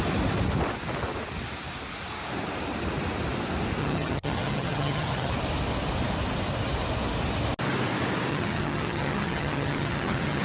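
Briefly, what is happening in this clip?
Rhine Falls' rushing water.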